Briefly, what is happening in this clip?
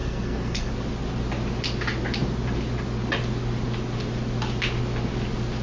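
Scattered light clicks and taps at irregular intervals, over a steady low hum.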